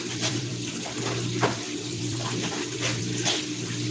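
Water splashing and sloshing as laundry is washed by hand in a basin, with several short splashes over a steady low hum.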